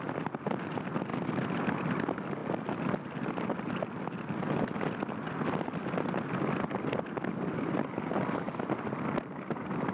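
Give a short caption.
Wind buffeting a microphone held at the window of a moving car, over the car's tyre and road noise, with irregular gusty thumps.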